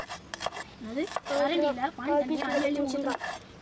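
Steel knife chopping shallots on a wooden cutting board: about six sharp, irregularly spaced blade strikes against the board. A voice sounds in the background through the middle of the chopping.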